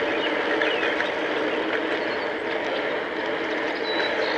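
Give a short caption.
Steady riding noise of a bicycle in motion, tyres on pavement and rushing air, with a few sharp clicks.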